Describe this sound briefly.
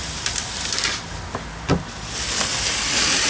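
Worn adhesive-backed sandpaper sheet being peeled off a glass lapping plate.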